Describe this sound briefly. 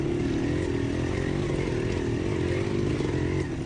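ATV engine running steadily.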